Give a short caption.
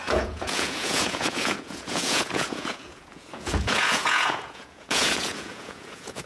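Camping gear being handled while a dome tent is pitched: nylon tent fabric rustling and scraping in irregular bursts.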